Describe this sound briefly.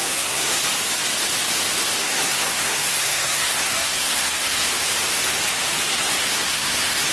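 Heavy rain pouring down onto trees and a flooded street, a loud, steady, unbroken hiss mixed with the rush of floodwater running across the road.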